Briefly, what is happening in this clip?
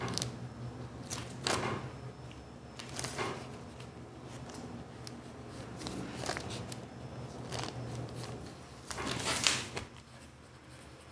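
Soft, scattered sounds of a paper pattern being handled, a small ruler laid on it and a ballpoint pen drawing and writing on the paper, over a faint steady low hum.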